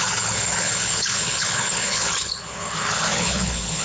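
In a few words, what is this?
baby monkey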